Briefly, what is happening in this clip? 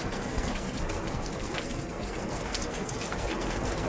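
Steady rain falling: a dense, even hiss flecked with many single drops ticking.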